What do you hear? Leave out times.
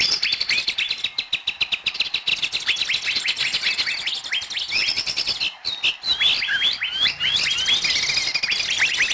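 Bird-lure recording of a noisy flock of small songbirds calling all at once: a dense, continuous chatter of short high chirps and quick twitters.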